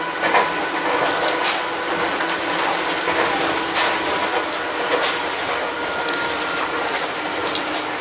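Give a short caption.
A Hokuriku Railroad Ishikawa Line electric train running along the track, heard from inside the car: steady rumble and wheel noise with clicks over the rail joints, and a steady whine from the traction motors.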